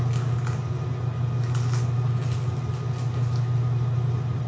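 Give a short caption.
Plastic cling film pulled from its roll and pressed down over a plastic ice-cube tray.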